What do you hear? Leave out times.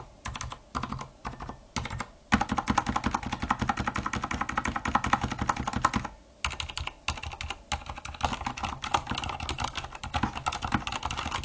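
Typing on a Durgod Fusion mechanical keyboard fitted with Cherry silent red switches and PBT keycaps, a soft, muted clacking. Runs of quick keystrokes are broken by short pauses.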